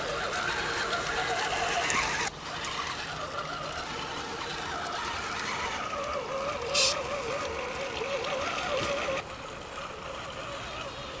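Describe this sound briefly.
Electric motor and gear whine of an RC scale 4x4 crawler truck driving through deep mud, the pitch rising and falling with the throttle over the squelch and slosh of mud and water.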